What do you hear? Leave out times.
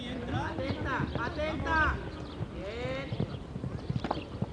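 Hoofbeats of a horse cantering on sand arena footing.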